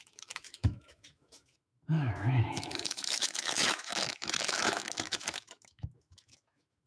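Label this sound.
card pack wrapper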